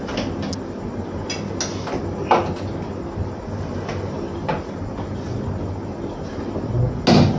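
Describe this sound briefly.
Old platen letterpress machine working, hand-fed with card blanks: a string of light clicks and taps.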